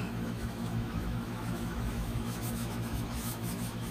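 A cloth wiping and rubbing on the glass sheet inside a resin 3D printer to clean off tape residue, heard as faint scratchy rubbing over a low steady hum.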